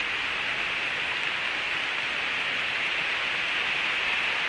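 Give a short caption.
Heavy rain falling steadily, a constant hiss.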